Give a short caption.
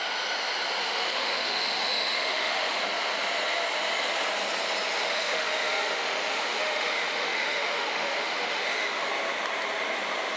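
E7 series Shinkansen pulling into a station platform and slowing, with a steady rushing noise from the passing cars.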